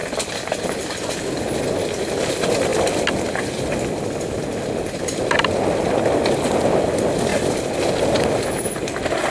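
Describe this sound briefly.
Mountain bike riding down a loose, rocky trail: tyres crunching and rolling over stones.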